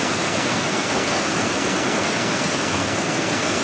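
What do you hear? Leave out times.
Debris flow of muddy slurry and rock surging down a moraine channel, a steady, loud rushing noise.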